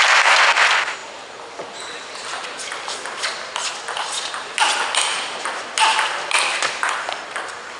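A brief wash of crowd noise at the start. Then a table tennis rally: the ball clicks sharply off the bats and the table, several hits a second, in a large hall.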